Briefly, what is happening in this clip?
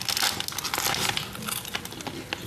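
Biting into a crusty bread-roll sandwich and chewing it: the crust crunches and crackles with close mouth sounds.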